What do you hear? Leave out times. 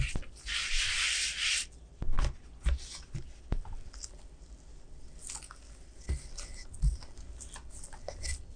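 Kitchen handling sounds.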